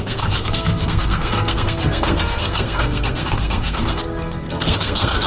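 180-grit sandpaper rubbed back and forth by hand over a metal drawer-slide rail, in a quick run of scratchy strokes with a short pause about four seconds in. The metal is being scuffed so that glue will grip it.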